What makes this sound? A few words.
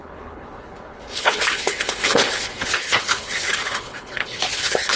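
paper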